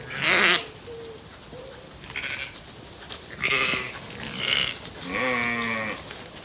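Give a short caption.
Zwartbles ewes bleating, a series of about eight separate calls from the approaching flock.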